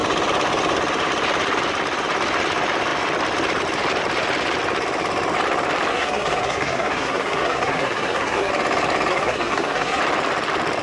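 Small tourist boat's engine running steadily under way, at an even pitch with no change in speed.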